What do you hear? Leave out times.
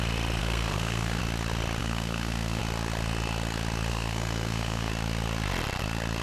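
Makita 18V cordless impact driver hammering steadily on a tight rocker-cover nut, working to break it loose.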